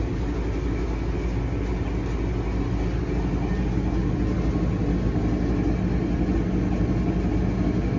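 Steady rumble and running noise of a Siemens Venture passenger rail car moving along the track, heard in the vestibule by the car-end door.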